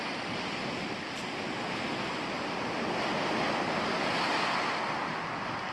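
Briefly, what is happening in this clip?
Surf breaking on a shingle beach and washing up over the stones, swelling and easing wave by wave.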